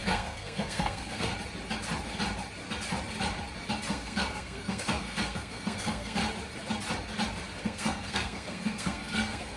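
Motor-driven rotary slitting machine running while sheet metal is fed through its circular blades and cut into strips: a steady hum under a rapid, uneven clatter of metal.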